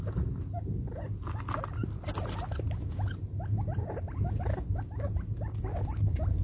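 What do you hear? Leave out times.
Francolins pecking and scratching for food among loose gravel: a run of small, irregular taps and clicks over a low steady hum.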